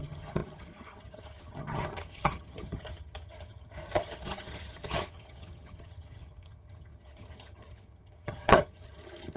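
Scattered clicks, taps and rustles of a picture frame being handled and opened at the back, with one sharp, loud click near the end.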